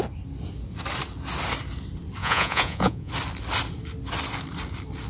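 A mesh net bag being handled on dry leaves: irregular rustling and crunching with several sharp clicks, a cluster of them about two seconds in.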